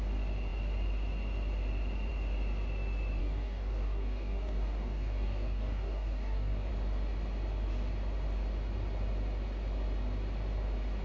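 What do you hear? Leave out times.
Steady low drone of a WAG9 electric locomotive's running machinery heard inside the cab.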